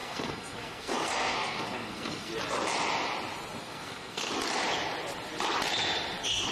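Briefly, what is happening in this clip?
Squash rally.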